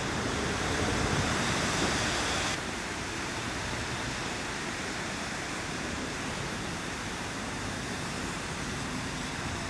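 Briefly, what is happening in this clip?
Steady rushing outdoor ambience of wind and distant city traffic.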